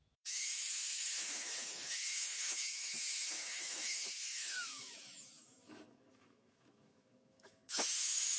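Angle grinder starts about half a second in and cuts across the top of a steel go-kart front axle arm: a steady motor whine under a loud hiss. Around four and a half seconds in it is switched off and winds down with a falling whine, then starts up again near the end.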